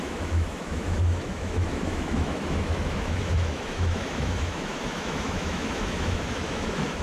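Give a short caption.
Fast mountain creek rushing over rocks in a steady roar of whitewater, with gusts of wind rumbling on the microphone.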